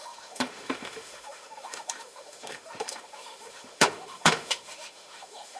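Silicone spatula scraping and knocking against a plastic measuring jug of soap batter, played sped up. There is a run of small clicks and scrapes, with two sharp knocks a little after three and a half seconds in.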